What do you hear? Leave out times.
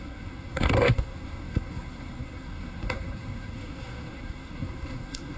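Handling noise from a handheld action camera over a low steady rumble.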